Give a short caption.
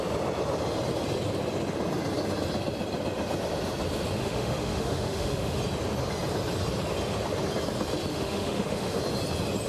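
Railroad flatcars loaded with trucks and trailers rolling past on the rails, a steady loud rumble of steel wheels on track.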